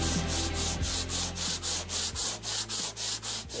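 Hand sanding along a painted shelf: quick, even back-and-forth rasping strokes, about five a second, as surface prep before painting.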